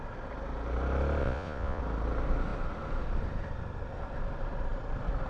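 Single-cylinder 250 cc dual-sport motorcycle engine running as the bike is ridden, rising in pitch as it accelerates about half a second in, over a steady low rumble.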